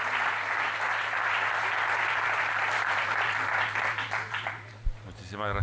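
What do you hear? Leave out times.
Audience applauding.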